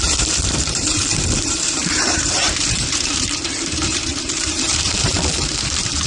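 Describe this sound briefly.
Small snow pellets falling and pattering on the motorhome and the ground: a steady fine hiss of many tiny ticks.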